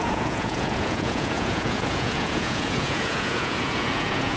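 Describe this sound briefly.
Heavy rain pouring onto a wet city street and paving: a dense, steady hiss, with car tyres swishing through standing water.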